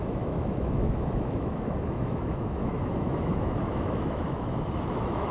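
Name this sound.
ocean waves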